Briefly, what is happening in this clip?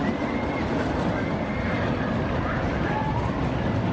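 Bobsled roller coaster train running through its open steel trough, a steady rumble from the wheels, with riders' distant shouts and screams over it a few times.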